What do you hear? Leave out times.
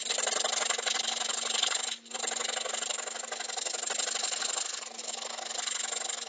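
Sandpaper rubbed by hand over the bare aluminium housing of a 1960s Black & Decker D520 drill.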